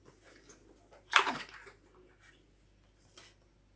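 A man sniffing an opened drink carton: one short, sharp sniff about one and a half seconds in, among faint handling rustles of the carton.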